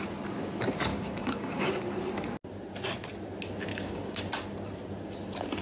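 Thick homemade potato chips being bitten and chewed: an irregular scatter of short, crisp crunches.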